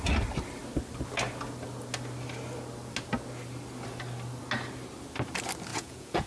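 Scattered plastic clicks and knocks, about eight in all, as the body of a Husky Storm central vacuum unit is handled and seated onto its wall mounting bracket.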